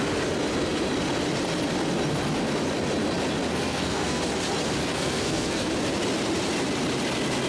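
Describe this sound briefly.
A train rolling past at steady speed: the continuous noise of its cars and wheels running on the rails, unbroken for the whole half minute.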